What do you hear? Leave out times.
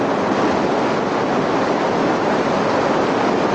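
Whitewater rapids of a mountain river rushing over and around boulders, a steady, unbroken roar of water.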